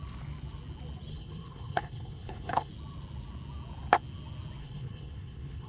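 Steady high insect drone over a low rumble of outdoor air, broken by three short sharp clicks spaced about a second apart.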